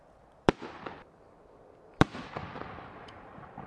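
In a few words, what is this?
fireworks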